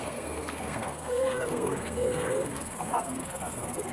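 Distant voices of people talking in the open, indistinct, over a steady high hiss.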